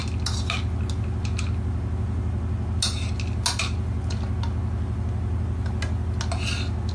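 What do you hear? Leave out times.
Metal spoon scraping and clinking against a white bowl as salad is spooned out onto a plate. The clinks are scattered.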